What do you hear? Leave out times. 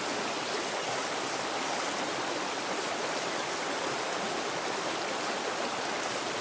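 Shallow rocky stream running and burbling over stones, a steady rushing of water.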